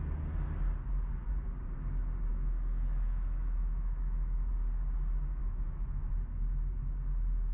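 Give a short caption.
A car driving on city streets: a steady low road and engine rumble with swelling tyre and traffic noise.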